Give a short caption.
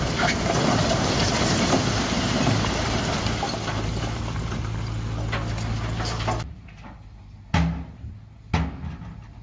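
Heavy diesel earthmoving machinery running under load.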